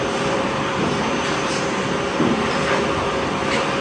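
Steady room background noise: an even hiss with a faint, constant electrical hum.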